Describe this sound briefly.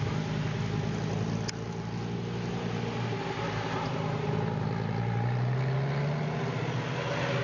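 Dodge Viper V10 running at low revs with a steady rumble as it pulls away slowly, the pitch dropping as it passes.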